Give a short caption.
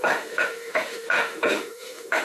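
Cutlery clinking and scraping against a bowl in quick, irregular strokes as cooked jiló (scarlet eggplant) is stirred and mashed with seasoning.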